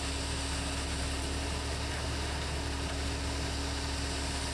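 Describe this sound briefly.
Concrete mixer truck's diesel engine running at a steady speed while the drum turns and concrete discharges down the chute, with a few faint ticks over the drone.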